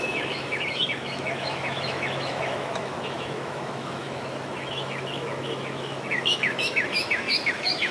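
A small songbird chirping: runs of quick, high, downward-slurred notes, with a louder, faster series of about ten notes near the end.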